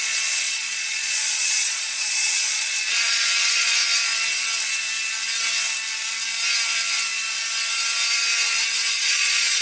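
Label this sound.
belt sander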